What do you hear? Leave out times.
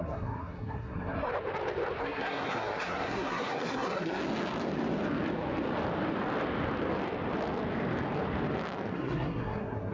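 Lockheed Martin F-35A Lightning II's F135 turbofan in afterburner.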